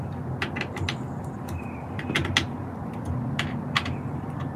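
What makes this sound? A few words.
screwdriver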